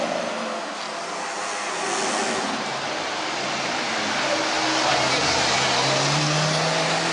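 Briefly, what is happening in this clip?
High-performance car engines accelerating and passing on a city street over steady traffic noise.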